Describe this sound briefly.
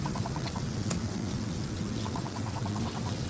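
Birds calling outdoors.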